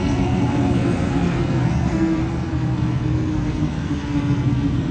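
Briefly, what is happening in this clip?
Sydney Trains Waratah A-set electric train pulling in along the platform and slowing to a stop. Its wheels rumble under a low electric motor whine that drifts down in pitch as it slows.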